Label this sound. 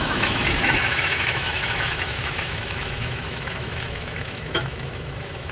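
sizzling oil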